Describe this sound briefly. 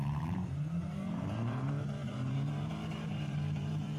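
Demolition derby car engines revving hard, their pitch climbing and dropping over and over as the cars accelerate and back off.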